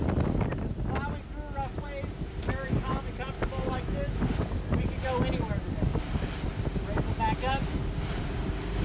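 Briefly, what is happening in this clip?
Wind buffeting the microphone of a 2011 Rinker 276 bowrider running at cruise over choppy water, with its 8.2L MerCruiser sterndrive engine as a steady hum underneath.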